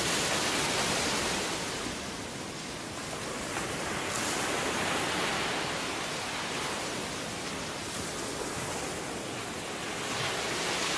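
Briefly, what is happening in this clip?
Ocean surf.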